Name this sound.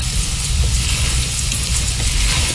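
frying fish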